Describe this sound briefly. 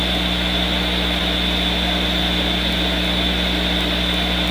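Hot air rework station blowing a steady stream of hot air through a wide nozzle onto a MOSFET's solder joints, its blower running with a constant rush and a faint high whine. The air is heating old solder to its melting point so the MOSFET can be lifted off the board.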